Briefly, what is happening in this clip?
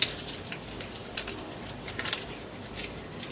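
Wet squelching and sticky crackling of a raw octopus being handled with rubber-gloved hands, its arms pulled apart to push out the beak.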